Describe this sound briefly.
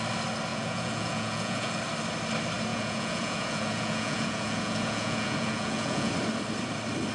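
John Deere 7720 Turbo combine harvesting soybeans: its turbocharged six-cylinder diesel running under load together with the threshing and separating machinery, a steady droning whine whose pitch slides briefly a few times.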